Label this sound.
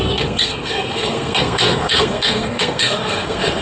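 wok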